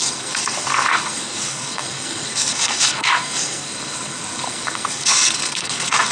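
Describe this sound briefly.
Paper pages of a paperback book being handled and turned by a small child's hand.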